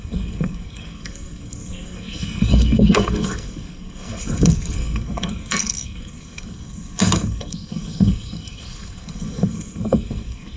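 Fishing tackle and a baitcasting rod being handled in a kayak: scattered knocks and clicks, the sharpest about two and a half seconds in and about six and a half seconds in.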